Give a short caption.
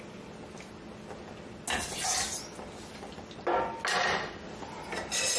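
Wire spider strainer clinking and scraping against a stainless steel colander as cooked penne is scooped out, a few sharp metal-on-metal knocks with softer rattles between.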